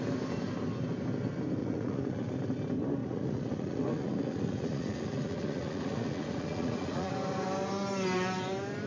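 Several two-stroke motorcycle engines revving at once at a drag-race start line, a dense, continuous buzz. A wavering, rising and falling tone stands out about eight seconds in.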